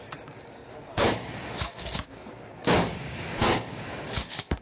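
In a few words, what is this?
shotgun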